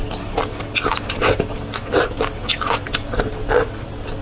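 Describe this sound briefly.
Close-miked eating of bone marrow from roasted bone sections: chewing and sucking at the bone, with many irregular sharp, wet mouth clicks and smacks.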